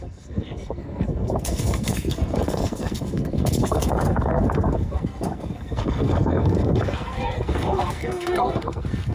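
Several people talking indistinctly over each other, with a low rumble of wind on the microphone and scattered knocks; a voice is clearest near the end.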